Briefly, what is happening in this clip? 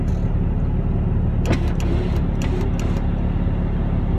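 Steady low hum of a car's engine and road noise heard inside the cabin.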